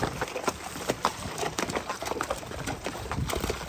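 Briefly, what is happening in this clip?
Horses' hooves walking through a shallow, stony creek: irregular clopping on rocks mixed with splashing in the water.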